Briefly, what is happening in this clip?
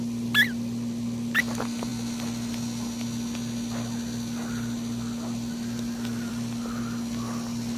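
Steady low electrical hum, with newborn puppies nursing.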